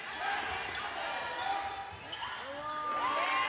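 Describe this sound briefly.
Basketball dribbled on a gymnasium's hardwood floor during live play, amid players' and spectators' voices calling out, with the hall's echo.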